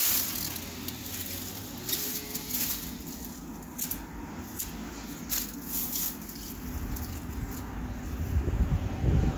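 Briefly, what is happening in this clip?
Large, dry zucchini leaves diseased with powdery mildew being torn and snapped off the plants by hand: rustling and crumpling foliage with many scattered sharp snaps.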